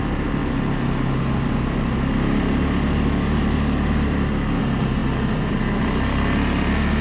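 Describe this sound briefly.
ATV engine running as it is ridden, its pitch rising and falling gently with the throttle.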